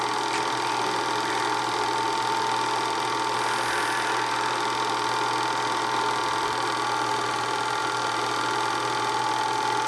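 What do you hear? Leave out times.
Home-movie film projector running: a steady mechanical whir with a constant high-pitched hum.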